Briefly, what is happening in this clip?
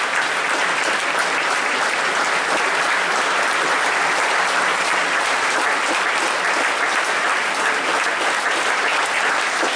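Theatre audience applauding at a curtain call: dense, steady clapping with no pause.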